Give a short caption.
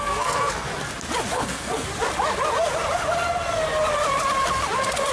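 RC boat's motor whining, its pitch sliding up and down as the throttle changes, over the hiss of the hull cutting through water.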